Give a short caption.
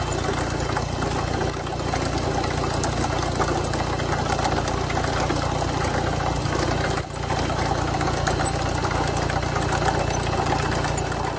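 Ditch Witch RT40 trencher's diesel engine running steadily.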